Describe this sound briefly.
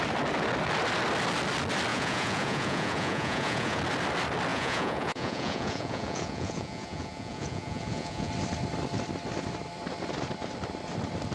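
Motorboat engines running at speed under heavy wind buffeting on the microphone, with water rushing along the hull.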